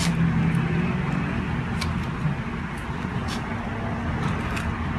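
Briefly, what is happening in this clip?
Kitchen scissors snipping through cooked king crab shell.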